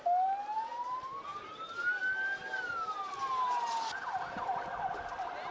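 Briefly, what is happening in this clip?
Police siren.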